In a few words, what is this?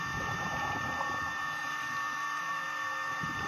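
scuba bubbles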